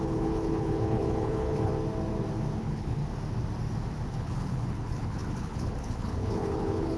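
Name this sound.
train horn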